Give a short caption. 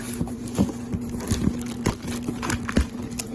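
Cardboard shipping box opened by hand: packing tape tearing away from the cardboard and the flaps rustling and scraping, in an irregular series of sharp crackles and taps. A faint steady hum runs underneath.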